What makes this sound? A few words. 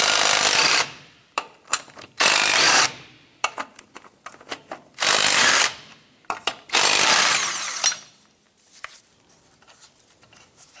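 impact wrench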